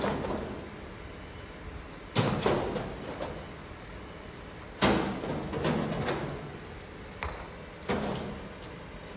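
Kobelco excavator's steel bucket clanking against rock and stone, about four heavy knocks two to three seconds apart, each ringing out for about a second, with a couple of lighter knocks between, over the steady running of the excavator's engine.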